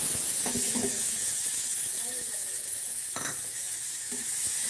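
Sliced onions frying in hot oil in a pan, a steady loud sizzle: the onion tadka (tempering) for dal. A short knock about three seconds in.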